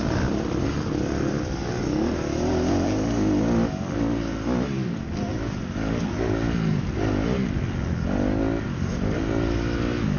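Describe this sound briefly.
Motocross bike engine ridden hard, heard close up from the rider's helmet: repeatedly revving up through the gears and dropping back between bends.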